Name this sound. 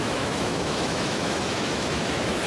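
ocean waves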